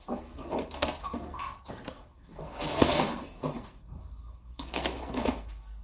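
Irregular knocking, clicking and rustling of clear plastic containers and lids being handled on a counter while someone tries to get a lid to snap on, with a louder rush of noise about two and a half seconds in.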